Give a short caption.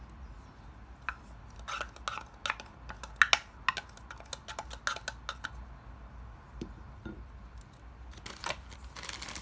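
Household handling sounds.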